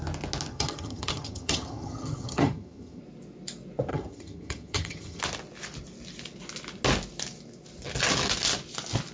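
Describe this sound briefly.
Clear plastic cellophane packaging crinkling and tearing in irregular bursts as it is opened by hand.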